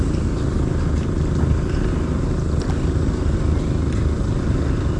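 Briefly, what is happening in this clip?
Wind buffeting the microphone of a camera on a kayak on open water: a steady low rumble.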